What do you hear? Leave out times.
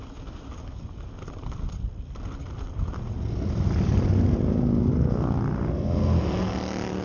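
Mountain bike rolling fast down a gravel trail: tyre roar, wind on the mic and frequent rattling knocks from the bike over rough ground.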